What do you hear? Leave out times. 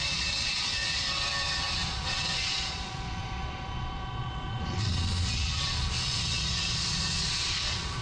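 Peerless VB-1820XL vertical band saw running, with a steady whine.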